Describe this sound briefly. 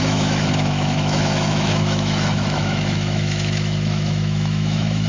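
ATV engine running at a steady speed with an even, unchanging hum.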